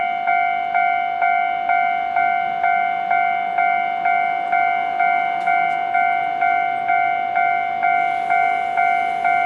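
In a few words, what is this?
level crossing bell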